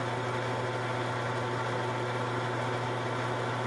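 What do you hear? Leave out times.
Grizzly G4003G gear-head metal lathe running under power while a boring bar takes a cut inside the backing plate's centre bore: a loud, steady machine hum.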